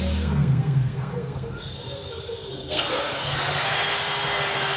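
Planet Power EID-700 RV 13 mm electric drill, freshly rebuilt with new bearings, test-drilling into a workpiece. Its motor winds down at the start, then about three seconds in it is triggered again, spins up with a rising whine and runs steadily under load.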